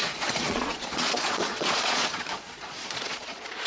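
Large cardboard box being opened by hand: flaps knocking and scraping, then crumpled brown kraft packing paper rustling and crinkling as it is pulled out. A sharp cardboard knock just after the start is the loudest sound, with more irregular crackles about one to two seconds in.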